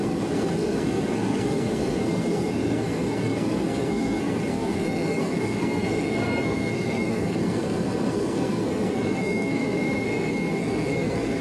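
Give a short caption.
Steady cabin noise of a Boeing 767-300ER climbing after takeoff, heard from a window seat beside the wing: constant engine and airflow noise at climb power with a thin, steady high whine over it.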